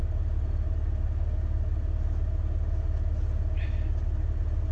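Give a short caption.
Off-road vehicle's engine idling steadily, heard from a camera mounted on the body, with a deep rumble and a few sharp clicks.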